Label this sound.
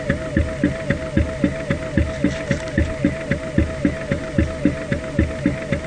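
mechanical ticking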